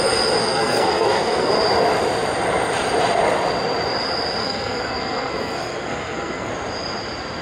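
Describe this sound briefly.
An electric train moving on a station track.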